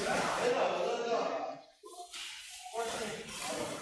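People talking, in two stretches with a short break about halfway through.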